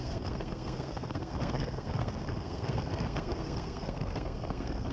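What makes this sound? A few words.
vehicle engine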